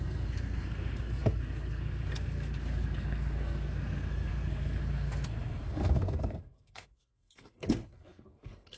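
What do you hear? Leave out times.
Peugeot 404 pickup's XD3 diesel engine running steadily as the truck is driven in, heard from inside the cab.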